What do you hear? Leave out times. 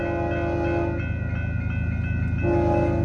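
A train horn sounds the grade-crossing pattern: two long blasts, a short one.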